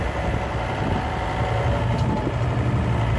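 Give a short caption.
Tractor engines working under load while pulling ploughs. A Massey-Harris 30 runs with a low, pulsing beat.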